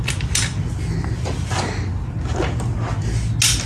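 A few scattered clicks and knocks of a wrench and socket being worked on the oil pan drain plug, with one sharper click near the end.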